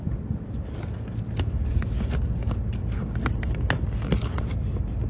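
Folded paper omikuji fortune slip being unfolded and smoothed flat by hand, crinkling and crackling in a run of quick sharp rustles over a steady low background rumble.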